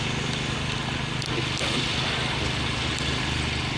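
A steady low hum of outdoor background noise, with three brief faint clicks.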